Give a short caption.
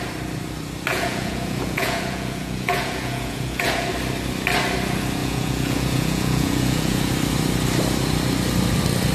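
A machine engine running steadily through a concrete pour.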